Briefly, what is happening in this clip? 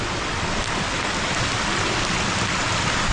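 Steady hiss of water in wet woods, with a few sharp ticks of single drops landing.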